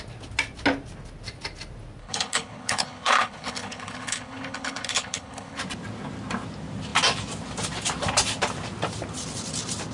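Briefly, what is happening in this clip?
Benchtop milling machine running steadily with a motor whine while drilling a hole in a knurled metal part.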